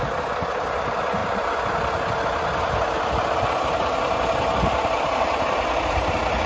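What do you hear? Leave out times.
Diesel engine of a 2015 Mack CHU613 truck idling steadily. It grows louder as it goes.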